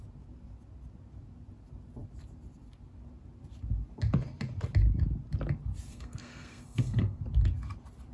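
Handling noise of small parts: scattered light clicks and soft knocks, with a brief rustle, as the wick is fitted into the alcohol burner's brass holder and the engine's wooden base is handled. Faint for the first half, then busier toward the end.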